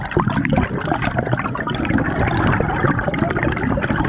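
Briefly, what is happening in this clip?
Scuba diver's breathing heard underwater: four long rushes of exhaled bubbles from the regulator, with quieter stretches of thin inhalation hiss between them.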